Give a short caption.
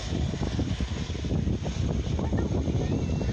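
Boeing Chinook tandem-rotor helicopter in display flight, its two rotors giving a fast, continuous beat.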